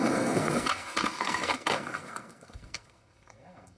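Skateboard wheels rolling on rough asphalt, then a sharp pop of the tail about a second in, the tail scraping along a concrete step edge in a backside tailslide, and a loud clack of the landing shove-it just before two seconds. The wheels roll on and fade out, with one more small clack near three seconds.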